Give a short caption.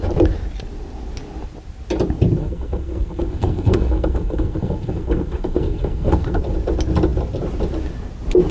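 A hand ratchet clicking as it drives a fastener down to hold the back of the center console in place.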